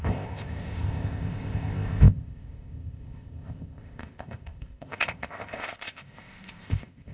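2019 Audi RS5 Sportback's twin-turbo V6 idling, heard from inside the cabin, with one sharp knock about two seconds in; the engine is switched off and dies away about four and a half seconds in. A run of clicks from the cabin controls and the door handle follows near the end.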